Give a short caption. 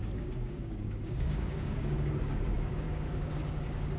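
Ford 370 big-block V8 in a 1980 Ford LN700 truck running on its own, just cold-started on the manual choke after sitting for years.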